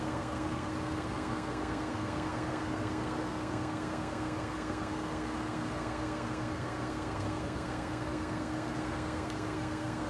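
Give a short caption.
Steady background noise: an even hiss with a constant low hum running under it, without change and with no distinct animal calls.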